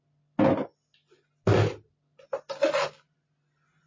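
Three short bumps and rustles of handling at a kitchen plate, each a fraction of a second long and about a second apart.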